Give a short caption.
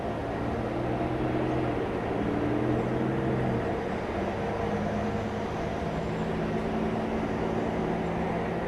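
Four PS-90A turbofans of an Ilyushin Il-76TD-90 running at low taxi power as the jet turns on the runway.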